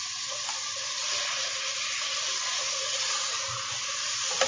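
Beef pieces sizzling as they fry in hot oil in a pressure cooker, stirred with a spatula. The sizzle is a steady hiss.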